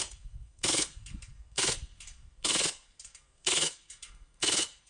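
KWA MP9 A3 gas-blowback airsoft submachine gun firing on full auto: a single shot near the start, then five short rattling bursts about a second apart. It runs on gas at about 5 °C, which leaves the gas short of its best.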